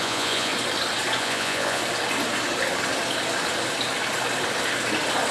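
Steady rush of running water in a koi pond.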